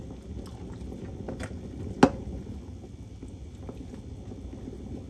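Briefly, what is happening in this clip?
Soup stirred with a spoon in a glass pot: soft liquid sloshing and a few light clicks.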